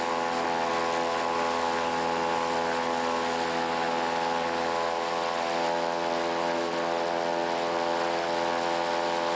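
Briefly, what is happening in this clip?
Airboat engine and large air propeller running steadily at cruising speed, heard from on board: a loud, even drone at a constant pitch.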